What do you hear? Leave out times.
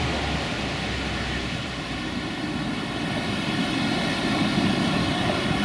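LE 5100 kW electric locomotive approaching slowly at the head of a freight train: a steady whine from its machinery over the rumble of wheels on rail.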